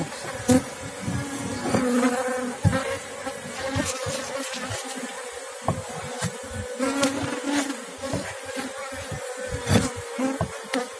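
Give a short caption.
Wild honeybee colony buzzing.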